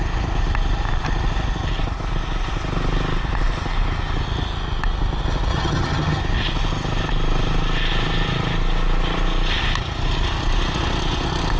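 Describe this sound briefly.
Dirt bike engine running at road speed under heavy wind rush on the microphone.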